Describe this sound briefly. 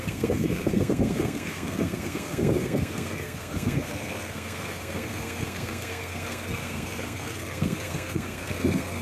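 Natural-gas flame of a fountain burner fluttering in irregular low puffs over a steady rush of water running across the fountain's basin.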